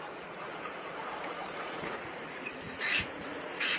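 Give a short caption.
European starling nestlings begging inside a wooden nest box: a fast, continuous run of thin, raspy high-pitched calls.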